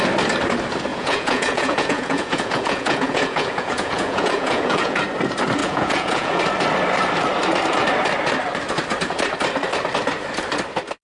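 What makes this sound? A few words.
diesel locomotive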